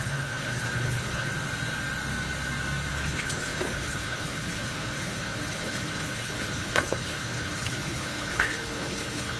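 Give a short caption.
Steady mechanical running noise, like a motor or engine running nearby, with a few light clicks.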